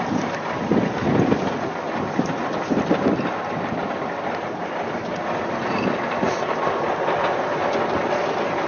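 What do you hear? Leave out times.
A steady engine-like drone with a few faint clicks and knocks over it.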